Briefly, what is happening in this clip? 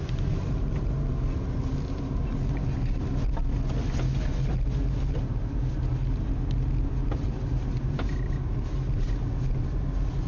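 Car engine running with road and cabin noise, heard from inside the car as it drives.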